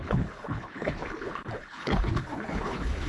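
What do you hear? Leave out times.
Wind on the microphone and water slapping against the hull of a drifting boat, in uneven gusts and splashes.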